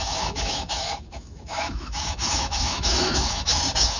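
Steel knife blade of a Mora Companion being stroked back and forth on a wet 1000-grit whetstone, a rhythmic scrape about three strokes a second. It briefly stops a little over a second in, then picks up again. This is the 1000-grit stage of sharpening, after the 400 grit, refining the edge.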